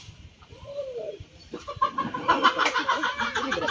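Chickens clucking, quiet at first and louder with quick repeated calls from about two seconds in.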